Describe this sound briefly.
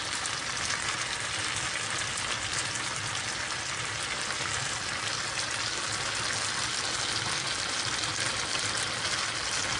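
Corn cheese, soaked corn kernels topped with shredded mozzarella, sizzling and bubbling steadily in a small square pan with fine crackling, as the cheese begins to melt.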